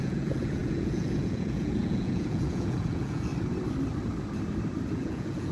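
City bus engine and road noise: a steady low rumble with no distinct changes.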